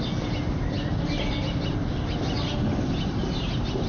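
Small birds chirping in short repeated calls over a steady low background rumble.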